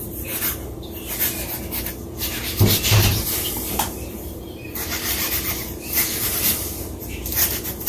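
Knife slicing into a jalapeño on a cutting board: quiet scraping and rubbing strokes, with two dull knocks about two and a half seconds in.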